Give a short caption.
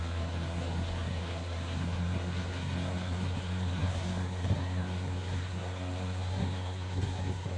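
Kubota R1-551 combine harvester's diesel engine running steadily while it cuts and threshes rice: a steady, loud low drone.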